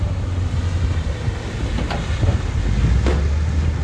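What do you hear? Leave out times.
Heavy diesel earthmoving machinery running steadily under load.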